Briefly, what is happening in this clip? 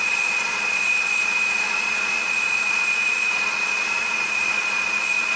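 Miyako 800-watt mixer grinder's motor running at full speed, grinding wheat grains to flour in its steel jar: a steady high whine over a lower hum and a rushing noise.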